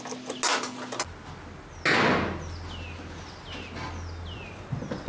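Hands and a screwdriver working the hardware and door of an old wooden Hoosier cabinet. A sharp metallic clatter comes about half a second in, then a louder scrape that falls in pitch. After that come short high falling squeaks about twice a second, and light knocks of the wooden door near the end.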